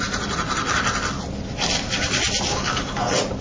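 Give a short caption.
Manual orthodontic toothbrush scrubbing teeth in fast back-and-forth strokes. The bristle scratching comes in spells.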